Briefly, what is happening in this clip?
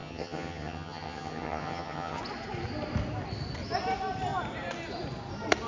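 A basketball being dribbled on an indoor court, its bounces sounding as scattered sharp knocks, under indistinct voices and shouts from players and spectators.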